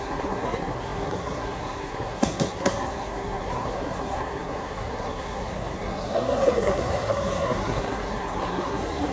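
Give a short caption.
MEMU electric multiple-unit local train running past on the adjacent track: a steady rumble of wheels on rails.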